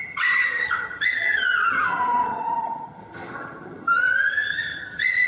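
A dog whining in a run of about five long, high-pitched cries, most sliding down in pitch and one rising.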